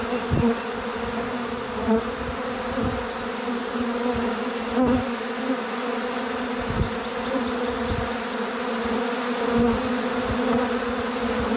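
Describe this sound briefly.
Dense, steady buzzing of a crowd of honeybees at close range as they feed in a frenzy. Now and then a brief bump sounds close by.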